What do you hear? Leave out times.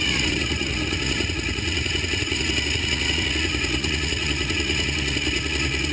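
Suzuki V-Strom 1000's V-twin engine running steadily under way, heard from the bike itself.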